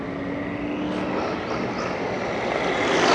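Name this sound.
RC truck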